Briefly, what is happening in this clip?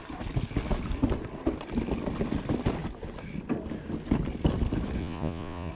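Mountain bike riding fast down a rooty dirt trail: tyres, chain and frame clattering and knocking constantly over roots and bumps.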